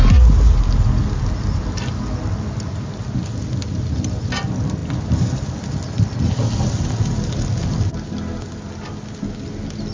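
Bacon sizzling in its fat on a Blackstone griddle's hot steel top, with light scattered clicks of metal tongs turning and lifting the strips. A louder low sound fades away in the first half second.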